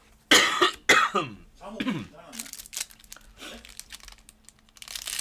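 A man coughing twice in quick succession about half a second in, followed by a weaker throat sound. Near the end comes the crinkling of a foil trading-card pack being handled.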